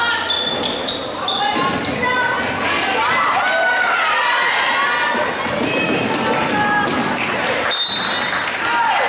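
Basketball game play on a gym's hardwood court: the ball bouncing, with sneakers squeaking and voices calling, all ringing in the large hall.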